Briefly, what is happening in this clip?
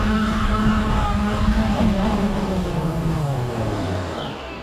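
Hubsan H109S X4 quadcopter's motors and propellers whining at a steady pitch while hovering, heard close from its onboard camera.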